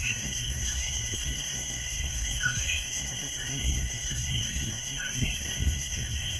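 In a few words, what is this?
coqui frog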